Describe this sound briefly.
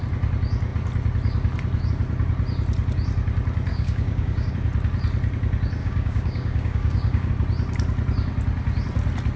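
A steady low engine drone with a fast, even pulse, like a small motor running nearby.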